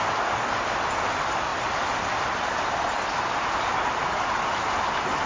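Steady, unbroken hiss of nearby road traffic.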